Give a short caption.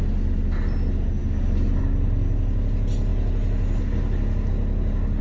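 London double-decker bus heard from inside its upper deck while driving: a steady low engine rumble with a humming tone and scattered rattles and clicks from the bodywork.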